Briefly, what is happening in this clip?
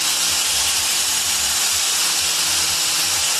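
Electric angle grinder with a felt buffing wheel running steadily without a break, buffing a small plastic-encased piece to a shine.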